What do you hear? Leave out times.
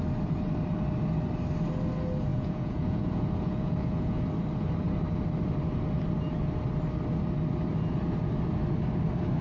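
A Wirtgen W 200i cold milling machine runs under load, its cutting drum grinding up the asphalt and its conveyor dropping millings into a steel dump truck body.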